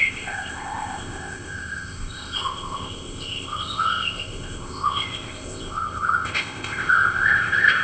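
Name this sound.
birds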